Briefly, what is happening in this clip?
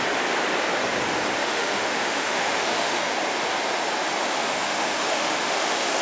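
Steady rush of ocean surf breaking and washing up a sandy beach, an even hiss with no distinct single wave crash.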